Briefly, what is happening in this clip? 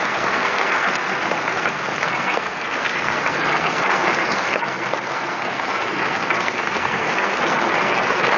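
Opera house audience applauding steadily, the dense clatter of many hands clapping at once at a curtain call.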